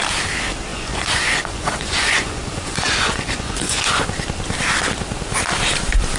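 A cat's fur being brushed with a rubber grooming brush: a soft swishing stroke about once a second, with a sharp click near the end.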